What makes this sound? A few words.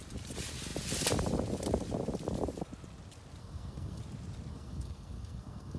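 wind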